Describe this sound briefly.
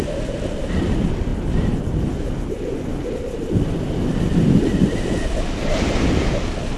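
Airflow buffeting the camera's microphone during a tandem paraglider flight.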